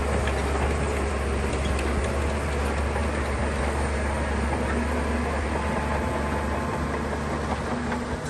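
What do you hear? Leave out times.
Heavy diesel earthmoving machinery working.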